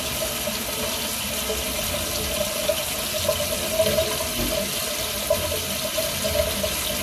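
A water tap running steadily into a bathroom sink.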